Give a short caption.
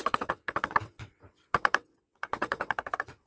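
Wood-carving chisel pushed by hand through wood in repeated short cuts, each stroke a burst of rapid crackling clicks as the blade shaves off chips.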